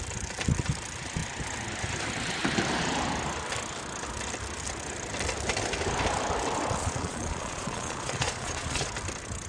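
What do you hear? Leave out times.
A bicycle rolling along an asphalt path, heard from a handlebar-mounted camera: tyre rumble and the odd rattling knock from the bike, with wind buffeting the microphone.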